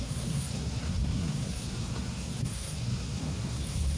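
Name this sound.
insect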